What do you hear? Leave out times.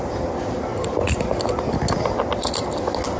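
Hard plastic shell of a pull-back toy car clicking and snapping as it is pried apart at its seam by hand: irregular sharp clicks.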